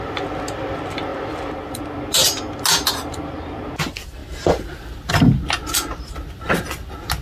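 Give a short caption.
Sharp metallic clicks and clinks of hand tools working on a pit bike's engine casing, scattered irregularly.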